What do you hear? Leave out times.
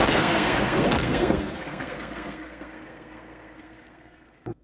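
A car crash heard from inside the car.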